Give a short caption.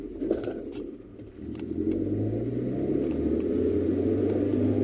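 Car heard from inside the cab driving slowly on a village road: steady engine and road noise.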